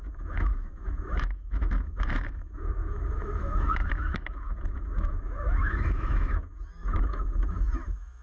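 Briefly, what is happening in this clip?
Onboard-camera audio from an Axial SCX10 RC rock crawler driving over rock: its electric motor and gears whine under throttle over a heavy rumble, with frequent sharp knocks as the truck jolts over the stone.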